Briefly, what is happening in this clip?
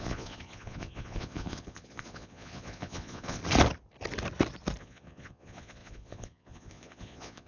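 Guinea pigs eating, tearing at and crunching greens and flowers in a dense run of crisp crackles and clicks.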